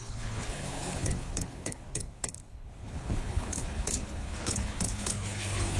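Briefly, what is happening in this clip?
Hand banding tool working stainless steel strapping and its buckle.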